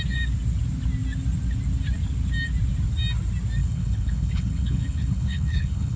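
Outdoor ambience: a low rumble, a steady high-pitched whine, and short high chirps repeating irregularly every half second to a second.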